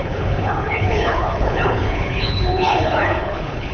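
Indistinct voices of people talking in a large, echoing metro station hall, over a low steady rumble.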